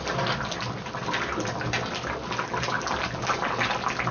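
Thick goulash boiling hard in a cast-iron Dutch oven over charcoal, an irregular run of bubbling and popping as it is stirred with a wooden spoon.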